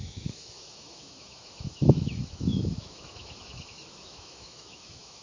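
Garden ambience: a steady high hiss with faint short bird chirps, broken about two seconds in by a couple of dull low thuds close to the microphone.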